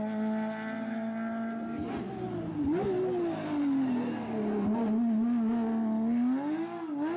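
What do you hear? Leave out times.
Rally cars at full throttle on a tarmac stage, several in turn: each engine revs up through the gears, drops off sharply for the corners and pulls hard again, its pitch climbing and falling many times.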